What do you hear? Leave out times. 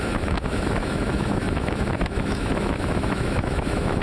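Three outboard motors running at steady high speed, a constant engine hum under the rush of the wake and hull on the water. Wind buffets the microphone.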